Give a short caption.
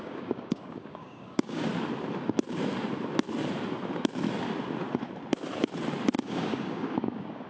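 Piromax Titanium Salute 25-shot, 25 mm calibre firework battery firing its salutes.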